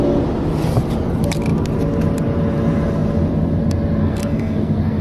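Steady low rumble of road and engine noise inside a moving car on a highway. A train horn fades out right at the start, and a few sharp clicks come about one and a half to two and a half seconds in, with one more near the end.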